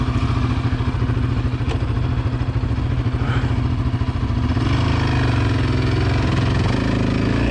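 Yamaha Raptor 700's single-cylinder engine running at low revs with an even pulse, then revving up from about four and a half seconds in as the quad pulls away and starts up a steep sand slope.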